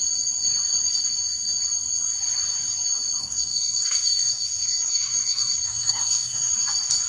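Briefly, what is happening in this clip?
Steady, high-pitched insect chorus holding two continuous shrill tones, with a few faint brief ticks scattered through it.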